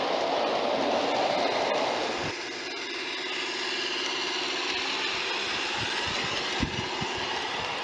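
Model garden-railway train rolling along its track with a steady rumble. About two seconds in, the sound changes to the Deutz diesel locomotive model's Dietz sound module playing a diesel engine running steadily, with short clicks of the wheels on the track in the second half.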